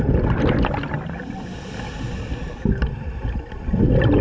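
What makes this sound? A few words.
scuba regulator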